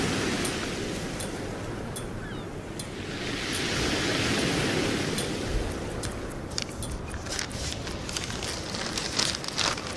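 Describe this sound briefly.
Waves washing onto a shore.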